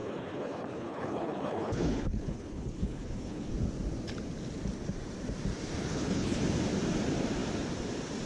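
Small shore-break waves washing up the sand, the wash swelling louder about five and a half seconds in, with wind rumbling on the microphone from about one and a half seconds in.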